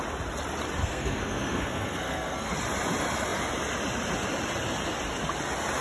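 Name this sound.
ocean waves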